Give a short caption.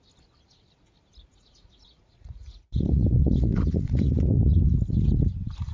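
Small birds chirping faintly in short calls over intermittent low rumbles of wind on the microphone.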